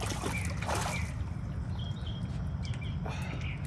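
Birds chirping briefly several times over a steady low outdoor rumble.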